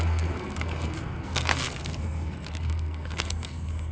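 Paper takeaway bag rustling and crinkling as a hand rummages in it, in a few irregular crinkles, the loudest about one and a half seconds in, over a steady low rumble.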